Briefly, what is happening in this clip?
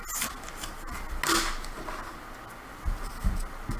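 Trading cards being handled: faint rustling and light taps.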